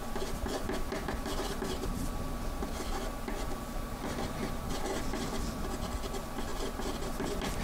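Felt-tip marker writing on paper: faint, short scratching strokes, one after another.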